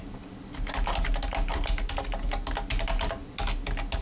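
Typing on a computer keyboard: a quick run of key clicks starting about a second in, over a low steady hum.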